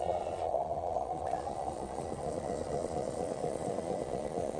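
RC dump truck's electric drive motor and gearbox running hard and steadily while its wheels spin in the mud. Its sound module gives one short reversing beep at the very start.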